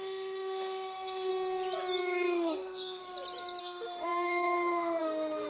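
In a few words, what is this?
dog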